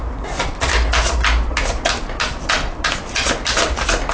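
A tarot deck being shuffled by hand: a quick, even run of card slaps, about four or five a second, beginning about half a second in.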